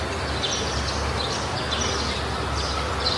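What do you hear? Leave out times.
Outdoor ambience: a steady low hum and background noise.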